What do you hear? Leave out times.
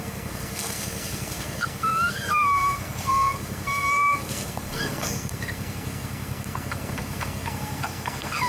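Infant long-tailed macaque crying as it begs to nurse.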